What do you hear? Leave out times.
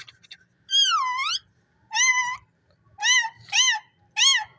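Indian ringneck parakeet whistling a long series of mimicked whistles.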